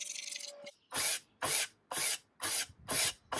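Hand scraper stripping old varnish off a wood-veneered table top. There is a stretch of quick, continuous scraping, then a short pause about half a second in, then six separate scraping strokes at roughly two a second.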